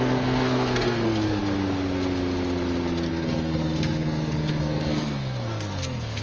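Small ultralight aircraft engine running at low throttle, its pitch stepping down about a second in. About five seconds in it is shut off and winds down to a stop near the end.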